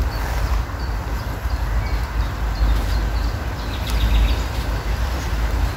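Outdoor garden ambience: a low, uneven rumble, typical of wind on the microphone, with faint, scattered bird chirps in the background.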